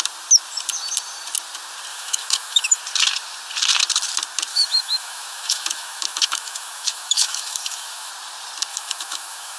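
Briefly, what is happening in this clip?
Irregular light taps and clicks at a plastic bird-feeder tray, many in quick runs.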